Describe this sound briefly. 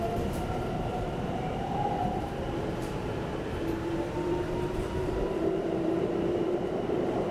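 Keikyu New 1000 series train's Toyo Denki IGBT-VVVF inverter and traction motors whining, several tones rising slowly in pitch as the train gathers speed, over a steady rumble of wheels on rail, heard from inside the passenger car.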